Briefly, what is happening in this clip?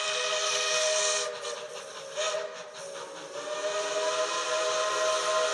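Steam whistles of a narrow-gauge doubleheader steam train sounding long blasts, several notes at once.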